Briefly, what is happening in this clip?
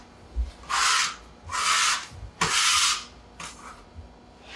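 Metal bench scraper scraping flour and dough bits across a floured wooden tabletop in about six short strokes.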